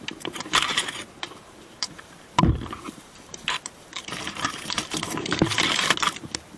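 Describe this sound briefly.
Dry brush and twigs crackling and snapping in irregular bursts.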